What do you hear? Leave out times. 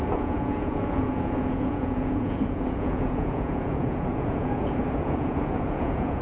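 Running noise of a JR West 201 series chopper-controlled electric train, heard from motor car MoHa 200-247: a steady low rumble of wheels on rail and traction equipment, with faint steady tones, holding an even speed.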